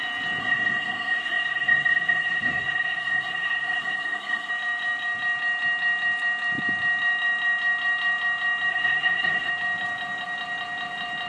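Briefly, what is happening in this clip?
Dutch level-crossing warning bell ringing steadily while the barriers are down.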